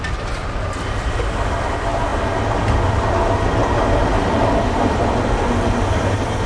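Tram passing on the street, its wheels running on the rails, growing louder to a peak about four and a half seconds in and then easing off.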